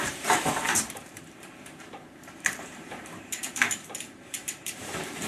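Scattered light knocks, clicks and rustles of cardboard packaging and bike parts being handled while a new BMX bike is unpacked from its box, with a small cluster of knocks a little past the middle.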